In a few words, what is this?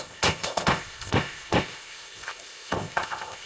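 wood impacts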